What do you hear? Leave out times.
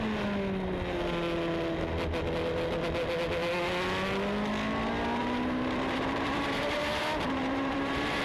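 Indy two-seater race car's engine heard onboard at speed.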